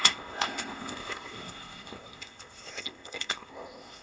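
Metal spoons clinking against ceramic plates and bowls while broth is scooped up, a scattering of sharp clinks with a little liquid sloshing.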